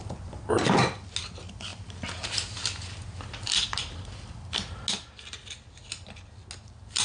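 A steel snap ring being worked over the bearing into its groove on an NP231 transfer case with snap ring pliers and a pick: a series of sharp metallic clicks and scrapes, with a fuller knock about a second in.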